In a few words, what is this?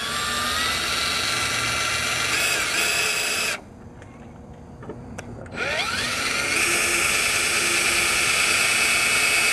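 drill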